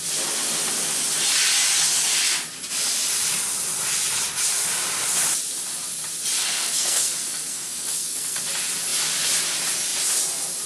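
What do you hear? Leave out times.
Mazak Optiplex 3015 fiber laser cutting thin stainless steel sheet with nitrogen assist gas.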